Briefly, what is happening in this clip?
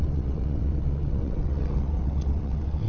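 Car engine running, heard from inside the cabin as a steady low rumble.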